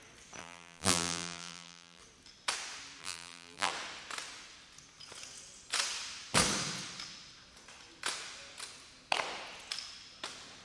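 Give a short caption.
Rifle drill: a rapid string of sharp clacks and slaps as rifles are spun, tossed and caught by hand, with a metallic ring after many of them, echoing in a large hall.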